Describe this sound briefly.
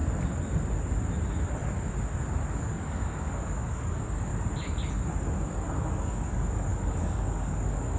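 Evening outdoor ambience.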